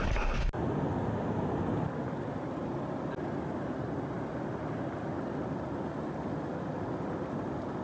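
Wind buffeting the microphone for about a second, then an abrupt cut to a steady, even rushing noise.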